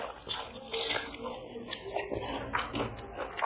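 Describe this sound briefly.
Close-up eating sounds.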